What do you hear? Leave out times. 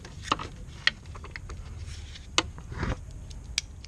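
Metal hand tools clinking: a socket and extension being handled and fitted together, giving a few irregular sharp clicks over a steady low rumble.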